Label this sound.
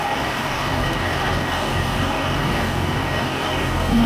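snowmobile engine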